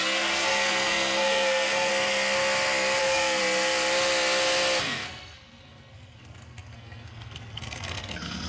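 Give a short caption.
Truck engine running hard during a truck pull, its pitch climbing slowly and steadily and its sound growing louder.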